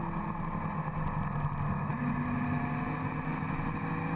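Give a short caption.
Sport motorcycle engine running hard at track speed, picked up by a camera on the bike over a steady rush of wind.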